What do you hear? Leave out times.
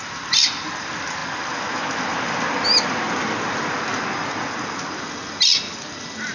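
Noisy miners calling: a few sharp single calls.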